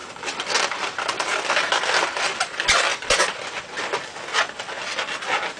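Qualatex 260Q latex modelling balloons rubbing against each other as they are twisted and pressed together by hand, a run of short scratchy strokes. About three seconds in there are two soft knocks.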